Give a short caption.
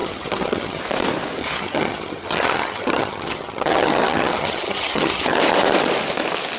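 A 25-shot firework cake (Diamond Golden Rain, fired as five salvos of five): the lit fuse sputters.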